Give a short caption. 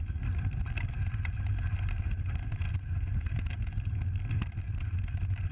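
Steady low rumble of wind and tyre vibration picked up by a handlebar-mounted camera as a Specialized Langster road bike rolls over a rough gravel and dirt trail, with scattered small clicks and rattles from the surface.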